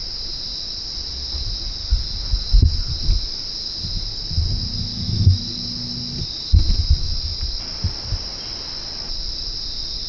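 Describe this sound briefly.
Steady high-pitched insect chorus of crickets or similar insects trilling without a break through a forest evening. Now and then come low thumps and rustles close to the microphone.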